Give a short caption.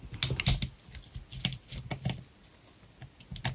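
Irregular small clicks and scrapes of a precision screwdriver turning out the screws that hold the fan assembly in a plastic OO gauge model locomotive chassis, with a few sharper taps.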